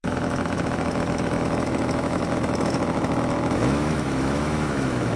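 Small two-stroke petrol engine of a radio-controlled model airplane running steadily. From about four seconds a second engine note swells up and back down in pitch over it.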